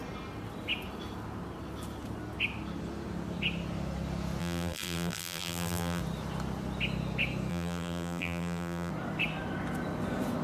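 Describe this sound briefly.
A hand-forged knife blade made from a tractor disc chops through water-filled plastic bottles hanging on strings.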